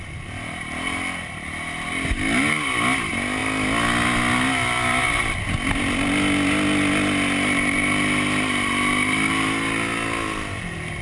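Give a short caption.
Yamaha dirt bike engine revving up and down over and over as it is ridden through sand, the pitch rising and falling with the throttle.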